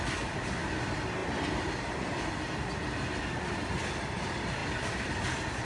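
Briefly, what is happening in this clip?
Freight train's open hopper wagons rolling past close by: a steady loud rumble of steel wheels, clattering over the rail joints.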